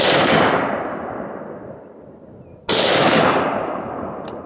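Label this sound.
rifle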